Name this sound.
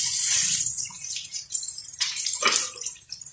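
frying oil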